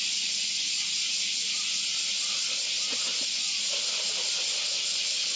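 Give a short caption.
Robot vacuum cleaner running.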